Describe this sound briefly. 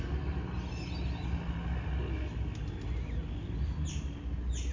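Birds chirping and calling in many short notes, with some lower gliding calls, over a steady low rumble.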